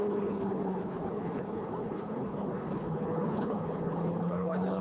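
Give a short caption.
2011 Porsche Boxster Spyder's mid-mounted 3.4-litre flat-six heard from inside the car at a steady cruise on a winding road, over a constant rush of road and wind noise. The engine note sags a little.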